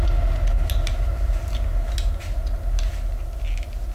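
A small toy heart being cut open by hand: scattered short snips and clicks over a loud low rumble of handling noise.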